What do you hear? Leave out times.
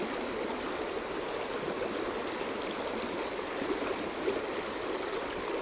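Shallow, fast river running steadily over a stony riffle: an even rush of water.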